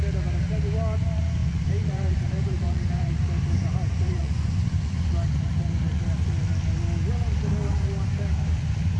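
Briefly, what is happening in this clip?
Production sedan race car engines running steadily at low revs, a constant low rumble, with indistinct voices over it throughout.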